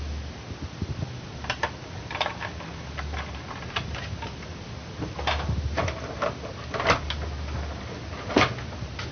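Irregular light clicks and knocks of a hard plastic RC toy truck being handled and turned over in the hand, a few sharper ones near the middle and toward the end.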